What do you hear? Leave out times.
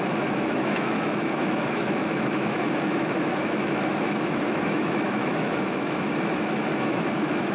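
Steady cabin noise of a Boeing 747-400 airliner in cruise: the even rush of airflow and engines heard from inside the cabin by a window seat.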